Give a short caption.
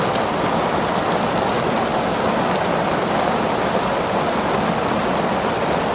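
Heavy rain falling steadily on a parking lot, an even, unbroken wash of sound with no let-up.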